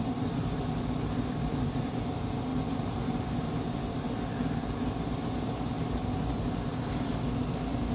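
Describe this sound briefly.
Steady low machine hum with a few fixed tones over an even hiss, unchanging throughout.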